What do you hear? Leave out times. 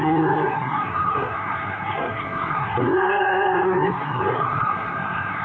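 Domestic cat yowling, which its owner calls singing: four loud, drawn-out calls that fall in pitch, with fainter long calls rising and falling between them.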